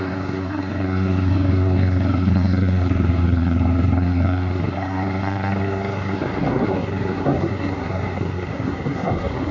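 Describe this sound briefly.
Honda Izy 466 walk-behind petrol lawn mower running steadily while cutting grass, its engine hum swelling and fading as it is pushed back and forth.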